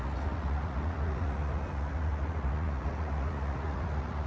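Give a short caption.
Steady rumble of heavy, slow-moving highway traffic below.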